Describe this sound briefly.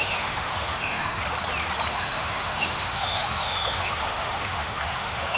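A creek running steadily over a small cascade, an even rush of water, with many short bird chirps and twitters scattered across it, the sharpest of them standing out above the water.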